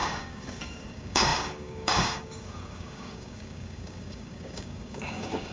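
Hard plastic dinosaur toy figures knocking and clattering against each other as they are set down among the others: three sharp knocks in the first couple of seconds, then a few lighter taps near the end.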